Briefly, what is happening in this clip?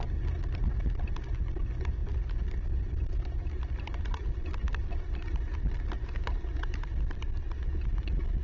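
Heavy rain striking the outdoor camera and its microphone, heard as irregular sharp drop ticks over a loud, steady low rumble.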